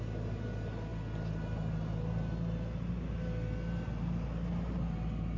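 Mustang 2109 skid steer loader's diesel engine running steadily as the machine drives and turns. Its engine note steps up a little about a second in and holds there.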